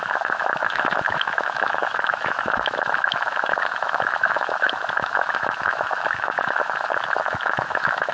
Anykščiai, Lithuania, river underwater
hydrophones in river's flora
Anykščių rajono savivaldybė, Utenos apskritis, Lietuva, 1 August